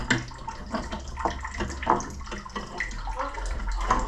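Water splashing and trickling in an opened Vaillant ecoTEC boiler, with scattered knocks and scrapes as a tight metal return pipe is forced out of the heat exchanger by hand.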